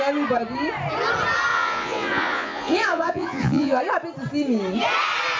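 A large crowd of schoolgirls shouting and cheering together, many voices overlapping, with louder surges about a second in and again near the end.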